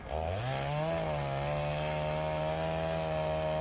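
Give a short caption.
Two-stroke chainsaw cutting into the trunk of a large conifer.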